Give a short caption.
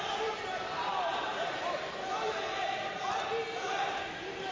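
People talking in a large, echoing gymnasium, with repeated bouncing thumps.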